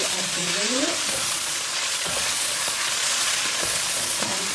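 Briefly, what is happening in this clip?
Chopped binahong (Madeira vine) leaves and stems sizzling steadily in hot oil in a metal wok, stirred and scraped with a wooden spatula.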